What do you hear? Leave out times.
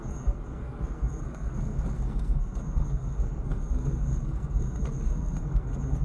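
Steady engine and tyre rumble of a moving car, heard from inside the cabin, with faint clicks and rattles.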